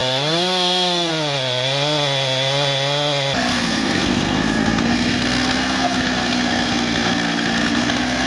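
Two-stroke chainsaw running hard while cutting into a large tree trunk, its engine note rising and falling as the bar loads up. About three and a half seconds in, the sound changes to a steadier, higher-pitched rasp.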